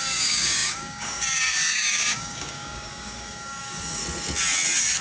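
Dremel-style rotary nail grinder running with a steady whine while it grinds a bullmastiff puppy's toenail in three short passes; each pass adds a hissing grind, and the motor's pitch dips slightly under the load.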